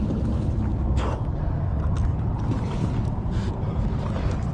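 Steady low rumble of wind buffeting the microphone, with a couple of brief noises over it.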